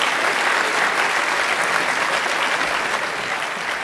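Audience applause, many hands clapping steadily and evenly.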